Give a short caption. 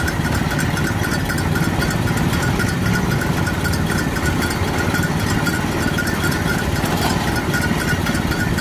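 Small engine driving a sugarcane juice crusher, running steadily with a rapid, even beat.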